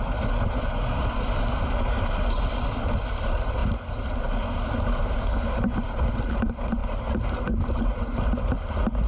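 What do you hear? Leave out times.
Dog sled moving fast over a groomed snow trail: a steady, loud rush of the runners on packed snow, mixed with wind on the microphone.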